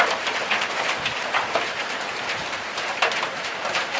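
Heavy icy snowfall pattering steadily: a dense hiss with many small ticks as pellets strike the ground and nearby surfaces.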